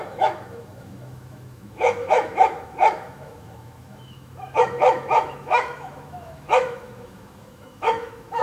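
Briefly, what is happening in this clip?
A dog barking in quick runs of three or four barks.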